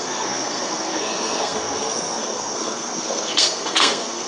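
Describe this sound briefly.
A steady, high-pitched insect chorus.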